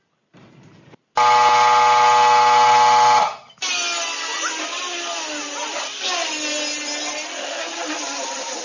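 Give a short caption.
A few faint clicks.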